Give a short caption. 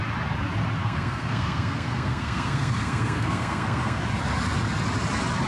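Steady, even hiss and rumble of distant road traffic, with no distinct events.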